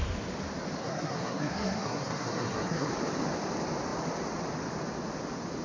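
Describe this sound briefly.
A mountain creek rushing over rocks and through rapids: a steady, even roar of water.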